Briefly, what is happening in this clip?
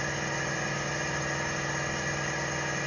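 Air compressors running steadily: a constant machine hum made of several steady tones.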